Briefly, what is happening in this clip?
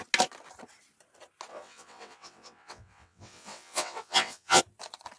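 A Nerf Alpha Strike Stinger SD-1 four-pack box of card and plastic being cut open with scissors and pulled apart. Rustling, scraping and a string of sharp clicks and knocks come as the plastic blasters are freed and set down on a wooden table.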